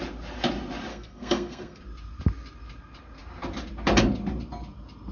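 A metal baking tray of potato wedges is slid into a small GoSystem portable gas oven with a few light clacks and scrapes. About three and a half seconds in, the oven's hinged glass door swings shut with a louder clunk. A faint steady ticking runs underneath.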